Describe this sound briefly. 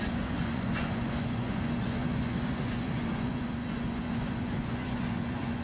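Freight cars rolling past: a steady rumble of steel wheels on rail.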